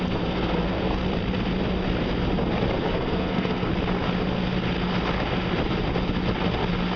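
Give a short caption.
A large helicopter's rotor and engines running steadily, with a low hum through most of it, mixed with heavy wind rumble on the microphone.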